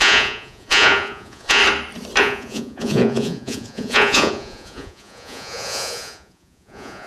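Small wooden bowl being twisted by hand off the threaded spindle of a bowl coring machine: a run of about six sharp wooden knocks and creaks as it breaks loose, then softer rubbing as it comes free.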